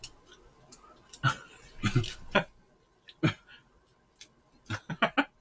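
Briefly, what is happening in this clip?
Close-miked eating sounds: crunching and chewing of crispy fried chicken.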